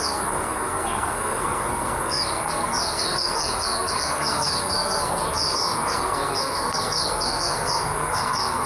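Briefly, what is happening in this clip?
Forest insects and birds: a steady high-pitched insect drone.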